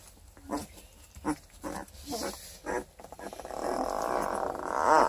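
Twelve-day-old Redtick × Black and Tan Coonhound puppies squirming in wood shavings, with short scattered squeaks and rustles. From about three and a half seconds in, one puppy gives a longer, rough, wavering cry lasting about two seconds.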